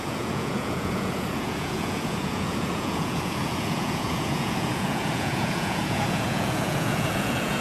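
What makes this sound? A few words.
stream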